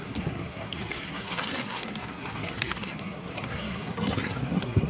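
Small waves lapping at the bank: a steady low rush of water with faint scattered ticks.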